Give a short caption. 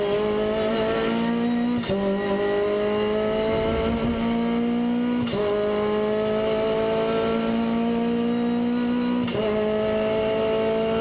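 Renault Clio Cup race car's four-cylinder engine under full throttle, heard from inside the cockpit.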